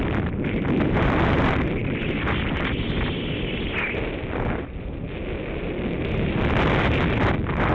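Heavy wind buffeting the microphone of a wearable camera on a fast snowboard run, mixed with the hiss of the board sliding over groomed snow. The wind dips briefly about four and a half seconds in, then builds again.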